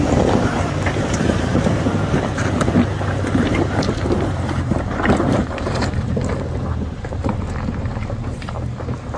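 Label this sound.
4x4 vehicle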